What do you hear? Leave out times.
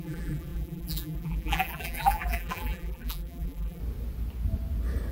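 Water splashing and dripping as a plastic bucket is dipped and tilted in a shallow tub of water to pour water off.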